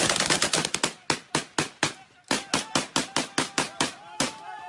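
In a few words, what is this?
gunfire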